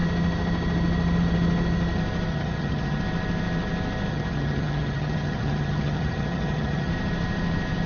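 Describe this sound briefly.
Helicopter engine and rotor noise heard from on board, a steady hum with a few fixed tones that shifts slightly in pitch a few times.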